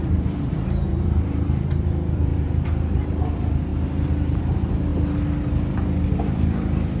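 A machine running with a steady low hum that does not change in pitch, with a few faint clicks over it.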